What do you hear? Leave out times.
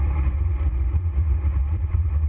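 Steady wind buffeting on a bicycle-mounted camera's microphone, with a low rumble of tyres on asphalt while the bike rides along at speed.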